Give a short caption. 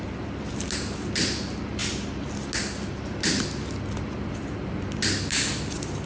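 Steel cutting nippers snipping through a thick, crumbly toenail.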